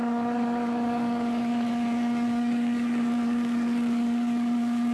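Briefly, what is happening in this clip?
Homemade gas-fired focused-wave valveless pulse jet engine running, a loud steady buzzing drone held at one pitch.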